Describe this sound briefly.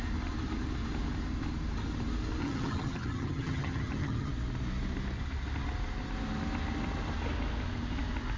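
UTV engine running with a deep rumble, its pitch rising in a few short glides as it pulls away.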